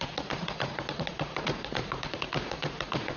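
Tap shoes on a dance floor: a quick, steady run of crisp taps, about eight a second, as a simple tap step is demonstrated.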